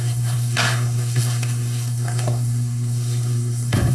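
A few brief knocks and soft rustles from handling a plastic bottle of isopropyl alcohol and a wad of paper towels: one near the start, one about half a second in, and one about three and a half seconds in. All of it sits over a steady low hum.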